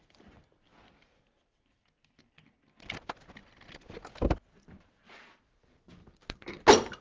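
A wooden saw-sharpening jig being taken apart by hand: scattered light clicks and rattles of its parts, a dull thump about halfway through, and two sharp knocks of wood on wood near the end, the first the loudest.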